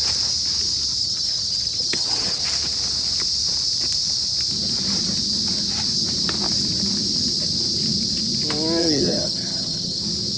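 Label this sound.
insects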